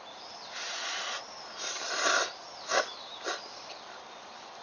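A person slurping hot tonkotsu ramen noodles: a few breathy slurps, the loudest about two seconds in, then two short ones. Faint bird chirps sound in the background.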